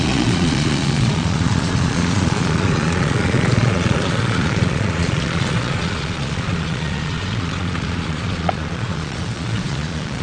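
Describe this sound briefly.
Road traffic rumble.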